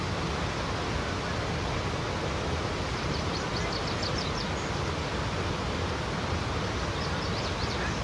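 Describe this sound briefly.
Shallow creek water rushing over rocks, a steady hiss.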